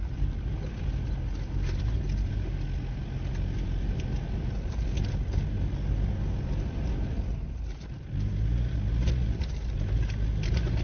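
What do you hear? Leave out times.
SUV's engine heard from inside the cabin while driving slowly on a rough dirt track.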